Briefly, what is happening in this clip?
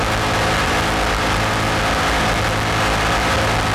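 Race jet boat's engine running steadily at an unchanging pitch, heard on board from the cockpit, with a constant hiss over it.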